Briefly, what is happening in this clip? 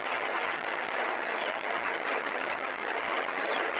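Crowd applauding steadily in a long, even ovation.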